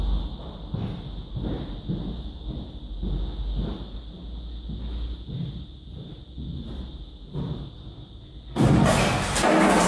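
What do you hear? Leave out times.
Stripped Austin-Healey 3000 steel body shell being rolled over on a rotisserie.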